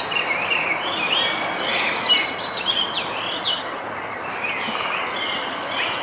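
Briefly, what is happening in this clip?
Small birds chirping and twittering, many short high calls overlapping, over a steady hiss of background noise.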